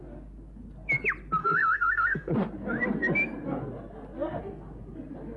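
A person whistling: a quick falling whistle about a second in, then a warbling whistle, then a few short rising whistle notes, over a murmur of voices.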